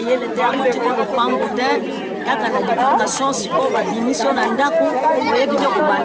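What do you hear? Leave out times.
Speech only: a woman talking, with other voices chattering around her throughout.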